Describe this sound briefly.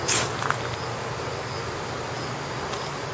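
Insects calling in one steady high-pitched tone, with a few sharp clicks here and there.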